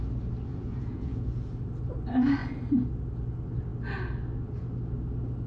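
Two brief soft vocal sounds from a woman, a little over two seconds and two and a half seconds in, then a short breathy noise about three and a half seconds in, over a steady low electrical hum.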